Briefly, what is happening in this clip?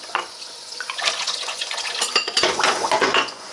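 Tap water running into a stainless steel sink while dishes are rinsed by hand, with scattered clinks and knocks of crockery against the sink and each other. This is the first rinse with plain water, before any washing-up liquid.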